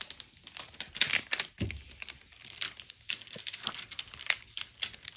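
Thick clear plastic cover sheet on a diamond painting canvas crinkling and crackling in quick, irregular snaps as hands press and smooth it flat, with a soft thump about one and a half seconds in.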